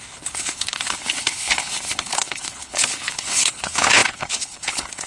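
Clear plastic bag crinkling and rustling in the hands as a used, oil-soaked toilet paper filter roll is put into it, with the loudest rustle about three and a half seconds in.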